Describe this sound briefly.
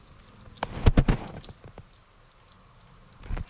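Handling noise from splicing wires by hand.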